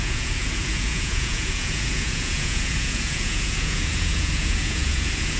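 Steady rushing hiss over a low rumble: the running noise of a parked airliner's air systems at its open boarding door.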